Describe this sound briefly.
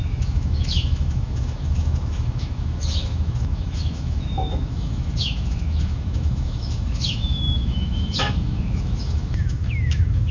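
Small birds chirping.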